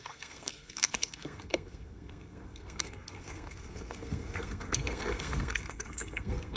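Kitten suckling milk from a small feeding bottle: faint, irregular smacking and clicking.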